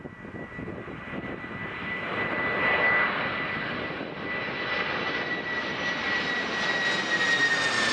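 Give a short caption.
Boeing 747-400 freighter's four turbofan engines passing low overhead on landing approach.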